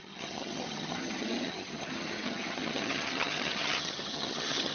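Motorcycle engine accelerating hard, its pitch climbing, dropping at a gear change about two seconds in, then climbing slowly again. A steady rushing noise of wind runs underneath.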